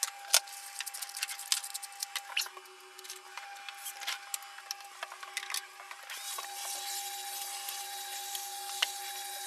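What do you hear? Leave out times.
Henry tub vacuum cleaner running with a steady hum while grit and debris click and rattle up the hose.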